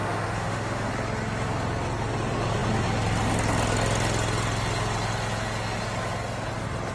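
Zero-turn riding lawn mower's engine running steadily as the mower drives along, a low even hum that swells slightly about three seconds in.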